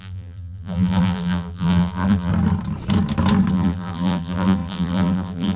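Water rushing out of an opened drain on the fan coil's chilled-water pipework, starting about half a second in and running on unevenly: the isolated line being drained of its remaining water.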